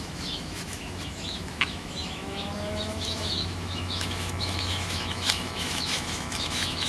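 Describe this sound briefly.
1948 Travler five-tube AM radio humming steadily through its speaker, with faint whistles and chirps over the hum, while it is being tested with filter capacitors bridged in on clip leads.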